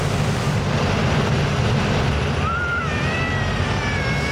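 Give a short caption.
City transit buses running in street traffic, with a steady low engine hum.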